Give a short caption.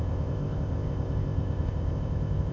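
A truck's diesel engine idling with a steady low hum, heard from inside the sleeper cab, under a man's scattered words.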